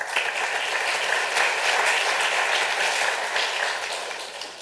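Audience applauding: the clapping starts suddenly, holds steady, and dies away near the end.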